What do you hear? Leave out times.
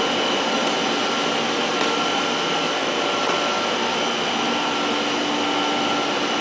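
PVC foam board extrusion line running.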